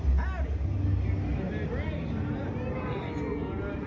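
Radiator Springs Racers ride car running with a steady low rumble, with voices over it.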